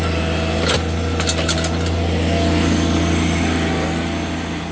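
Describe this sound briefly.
Compact farm tractor's engine running steadily under way, heard from the driver's seat.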